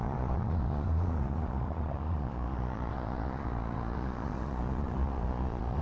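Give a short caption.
Road traffic ambience.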